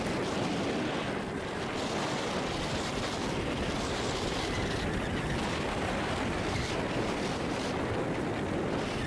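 Steady rush of wind on the microphone with road noise from an electric bike ridden fast, at about 28 mph.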